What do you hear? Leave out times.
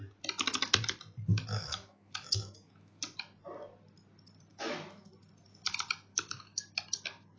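Keys of a Razer Huntsman Mini, a 60% keyboard with optical switches, pressed in rapid, irregular runs of keystrokes with short pauses.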